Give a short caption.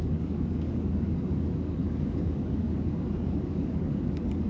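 Passenger aircraft cabin noise: a steady low rumble from the engines and airflow, with a constant low hum underneath.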